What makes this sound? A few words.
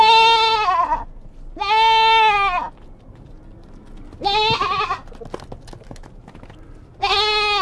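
farm animal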